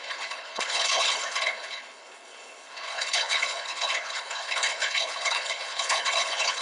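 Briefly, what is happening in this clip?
Upper wheel of a 9-inch Mastercraft bandsaw spun by hand, the blade running round the wheels with a light metallic rattle and ticking.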